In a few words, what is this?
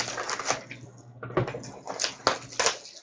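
card pack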